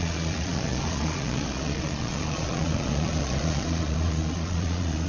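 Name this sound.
rumble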